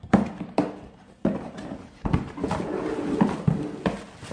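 Cardboard box flaps being pulled open: a few sharp snaps and scrapes of cardboard, then a stretch of rustling as the packaging inside is handled.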